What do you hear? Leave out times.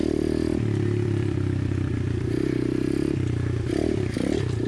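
Apollo 125cc pit bike's single-cylinder engine running while ridden, its revs rising and falling with the throttle.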